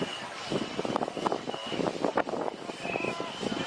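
Indistinct voices and shouts of a crowd, short overlapping calls starting about a second in and running on in uneven spurts.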